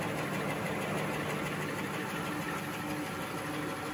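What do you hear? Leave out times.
XY-OQ-7000K high-speed two-colour napkin paper machine running: a steady, dense mechanical clatter with a few constant hums, even throughout.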